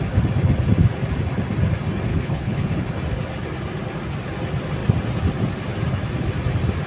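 Steady low rumble of a moving vehicle on the road: engine and tyre noise mixed with wind buffeting.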